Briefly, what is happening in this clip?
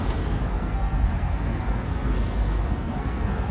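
Road traffic on a city street.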